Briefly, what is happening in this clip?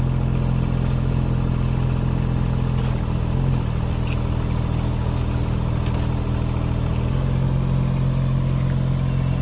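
Kubota micro excavator's diesel engine running steadily as the machine tracks across the yard.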